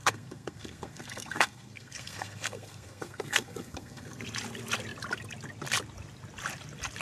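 Water splashing and trickling as perforated plastic baskets of gourami fingerlings are lifted and dipped in tubs of water, with a sharp splash about once a second over a steady low hum.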